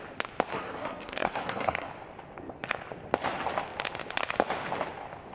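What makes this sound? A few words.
fireworks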